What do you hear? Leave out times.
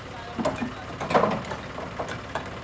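Diesel tractor engine idling with a steady low throb.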